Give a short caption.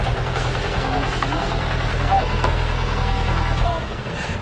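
Diesel engine of a Thaco truck running under load as it crawls over steep dirt ground, heavily overloaded with acacia logs; a steady low engine drone that swells in places.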